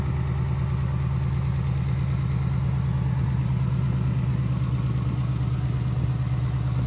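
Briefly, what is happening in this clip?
2019 Mustang GT's 5.0-litre V8, fitted with an aftermarket exhaust, idling steadily soon after a cold start, with no ticks or odd noises.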